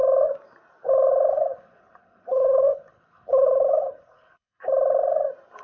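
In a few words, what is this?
dove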